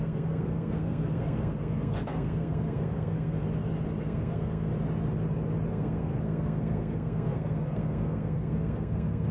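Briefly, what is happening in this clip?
A machine motor running steadily, loud and even, with a constant low hum.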